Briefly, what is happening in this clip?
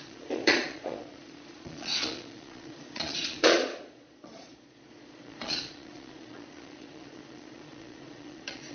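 Spaghetti noodles being stir-fried in a wok: a steady sizzle under irregular clacks and scrapes as a metal spatula and a plastic spatula toss the noodles against the pan.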